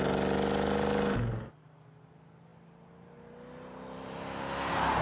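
1968 Dodge Charger R/T's 440 cubic inch V8 accelerating, heard close at the tailpipe with its pitch rising steadily. It cuts off about one and a half seconds in. The car is then heard approaching from far off, growing steadily louder until it passes close near the end.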